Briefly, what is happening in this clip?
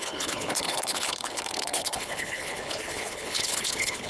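Irregular scratching, scraping and light clicking of hand masonry work: a stick raking lines through wet mortar laid between bricks.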